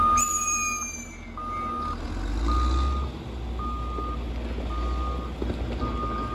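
Backup alarm of a Caterpillar 120K motor grader beeping about once a second at one steady pitch, over the low rumble of its diesel engine. A brief high, slightly falling squeal sounds right at the start.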